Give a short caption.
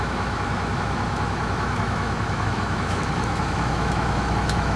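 Heil 5000 rear-loader garbage truck running steadily while its hydraulic packer blade cycles through a hopper of Christmas trees.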